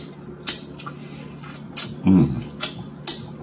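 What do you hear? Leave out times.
Close-up eating sounds: frequent sharp mouth smacks and crackles as fried chicken necks are picked apart by hand and chewed.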